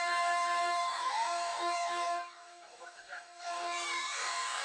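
CNC wood lathe running while it machines a wooden stair baluster: a steady, high-pitched machine whine with the hiss of cutting. About halfway through the cutting noise drops away for about a second and the sound falls quieter, then it picks up again.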